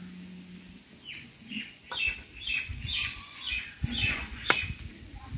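A small bird chirping from about a second in, in a quick string of short falling notes, two or three a second, with low thuds beneath them.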